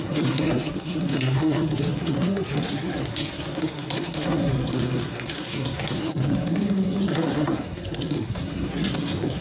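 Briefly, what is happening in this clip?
Kitchen tap running into a stainless steel sink, the stream splashing over a carrot held under it, with a steady low tone under the water. Irregular short scrapes of a knife blade on the carrot cut through the running water.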